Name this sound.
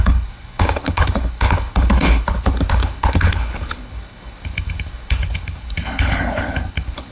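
computer keyboard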